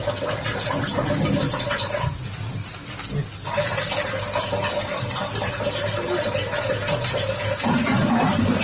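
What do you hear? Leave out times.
Broccoli, potato and tomato curry frying in oil in a pan, a steady sizzle.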